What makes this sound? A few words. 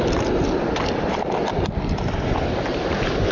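wind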